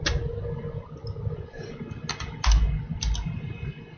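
A few scattered computer keyboard keystrokes, single clicks with short gaps, clustered about two to three seconds in.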